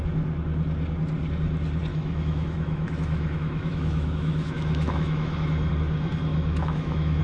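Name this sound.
boat engine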